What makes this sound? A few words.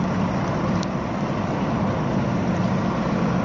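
car engine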